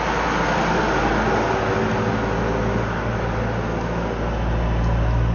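Road traffic passing close by: vehicle engine and tyre noise swelling about half a second in and again near the end, with a low engine hum strongest near the end.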